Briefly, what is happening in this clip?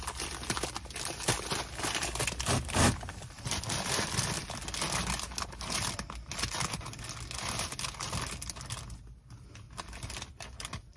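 A plastic bag of Sonic nugget ice crinkling and rustling loudly as it is handled and its knotted handles are untied.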